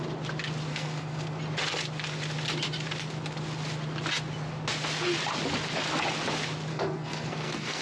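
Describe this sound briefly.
Grabber tools rummaging through trash in a metal dumpster: irregular knocks, clatter and rustling of bags and cardboard, over a steady low hum.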